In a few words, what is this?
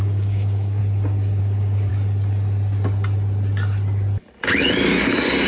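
hand mixer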